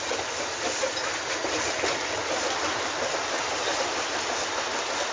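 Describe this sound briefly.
Narrow-gauge steam tank locomotive venting steam from its open cylinder drain cocks as it starts off.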